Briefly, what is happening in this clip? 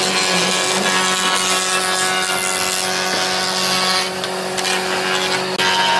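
Jointer running with a steady whine while the edge of an end-grain pine panel is fed across its cutterhead, the cut adding a rough shaving noise.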